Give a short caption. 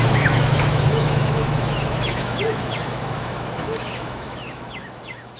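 Small birds chirping in scattered short calls over a low steady hum.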